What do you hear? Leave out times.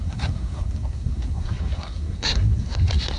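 Wind rumbling on the microphone and water washing past the hull of a Hunter 40.5 sailing yacht running under sail with its engine off.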